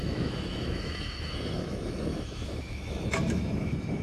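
Steady low wind rumble on the microphone, with two sharp metallic clanks about a second apart near the end as a frying pan is set onto the pot supports of a portable butane camping stove.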